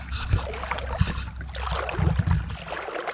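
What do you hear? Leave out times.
Water lapping and trickling around a kayak.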